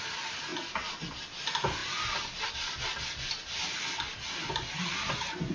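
Small iron and a hand sliding over folded cotton fabric, pressing in a fold line: a faint rubbing with a few light ticks.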